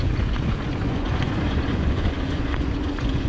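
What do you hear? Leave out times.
Wind rushing over the microphone of a handlebar-mounted camera on a moving mountain bike: a steady low rumble, with the tyres rolling on gravel and a few short clicks from the bike.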